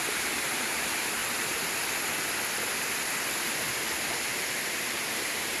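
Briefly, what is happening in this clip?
Small waterfall: water sliding down a sloping rock face into a pool, making a steady rush.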